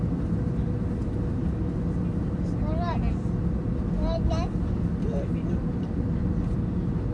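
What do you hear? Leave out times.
Cabin noise of an Airbus A330neo taxiing: the steady hum of its Rolls-Royce Trent 7000 engines at low thrust.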